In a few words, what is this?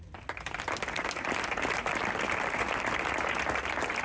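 applause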